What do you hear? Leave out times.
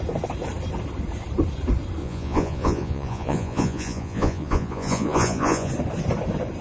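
Indonesian Railways (KAI) passenger coaches rolling past: a continuous rumble with the wheels clacking over the rail joints.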